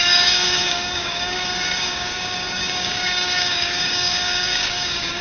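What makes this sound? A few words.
model boat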